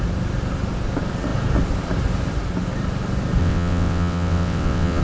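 Motorcycle riding over a rough, stony dirt track: the engine runs low under a steady hiss of wind and road noise, with a few small knocks.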